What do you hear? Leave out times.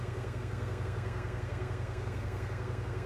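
BMW C 650 GT maxi-scooter's parallel-twin engine idling steadily while stopped.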